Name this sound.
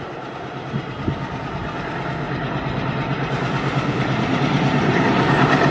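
diesel locomotive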